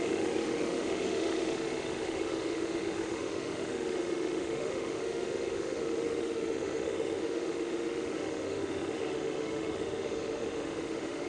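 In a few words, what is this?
RC truck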